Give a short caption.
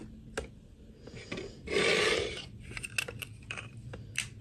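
Small plastic dolls and their stiff plastic clip-on dresses handled close to the microphone: many scattered clicks and taps as a dress is pressed onto a doll, with a few short rustling scrapes.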